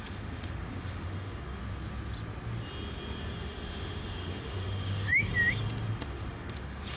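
A tailorbird gives one short call of two quick rising whistled notes a little after halfway, over the low rumble of the camera being handled among leaves.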